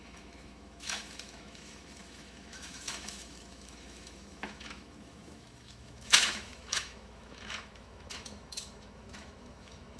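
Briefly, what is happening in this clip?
Metal kitchen tongs clicking and tapping as chicken breasts are turned over on a parchment-lined baking sheet: scattered sharp clicks.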